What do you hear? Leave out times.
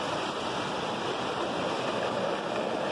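Model trains running on tubular three-rail O-gauge track, their metal wheels and motors making a steady rushing rumble.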